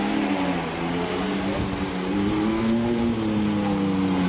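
Motorhome engine running hard under load, its pitch rising and falling as it is revved while the motorhome spins donuts in loose dirt.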